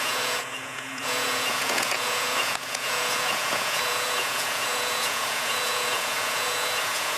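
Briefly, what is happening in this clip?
A Monoprice Maker Select 3D printer fitted with an E3D Titan Aero extruder is printing. Its fans make a steady hiss, and the stepper motors whine in short on-off tones as the print head moves.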